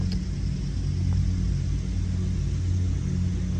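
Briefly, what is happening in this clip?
Steady low outdoor rumble.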